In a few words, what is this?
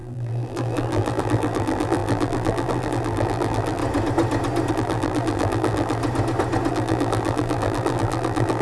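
sewing machine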